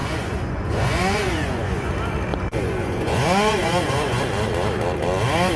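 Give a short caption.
Chainsaw running high in a tree, revved up and back down in repeated bursts as it cuts.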